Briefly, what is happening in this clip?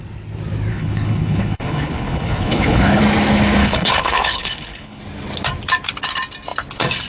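A car creeping forward on its tyre with the engine running low and steady, while small hard plastic toys crack and snap under the wheel.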